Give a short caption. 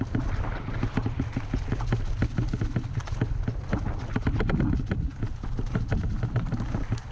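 Mountain bike ridden down a rough trail, heard from a camera mounted on the rider: wind buffeting the microphone with tyres rolling over rocky ground and the bike rattling, with many small knocks throughout.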